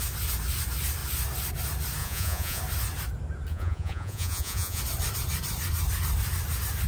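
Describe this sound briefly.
Brush scrubbing a small stone headstone with rapid back-and-forth strokes, stopping briefly a few times.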